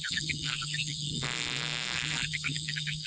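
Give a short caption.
Steady low droning hum with many evenly spaced overtones.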